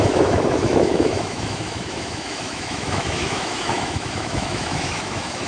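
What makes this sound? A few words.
wind and rain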